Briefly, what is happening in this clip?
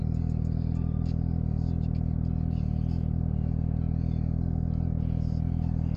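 Motorcycle engine idling at a standstill: a steady low note with quick, even pulses, holding its pitch throughout.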